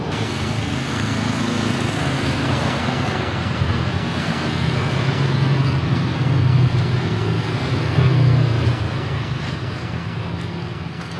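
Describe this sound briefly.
Steady low engine rumble, like motor traffic going by, swelling and fading.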